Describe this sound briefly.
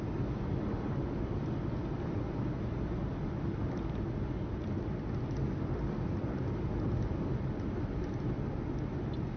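Car driving at freeway speed: steady tyre and road noise.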